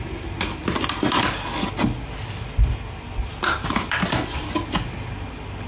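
Metal spoon clicking and tapping against a glass bowl while flour is scooped in, with a soft low thump about halfway through.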